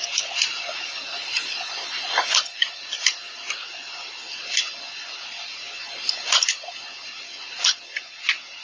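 Single computer-keyboard keystrokes, a sparse, irregular series of short sharp clicks, some in quick pairs, over faint background hiss.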